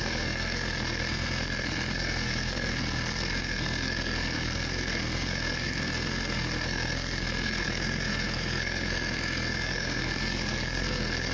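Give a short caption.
Motorcycle engine idling steadily, its pitch not rising or falling.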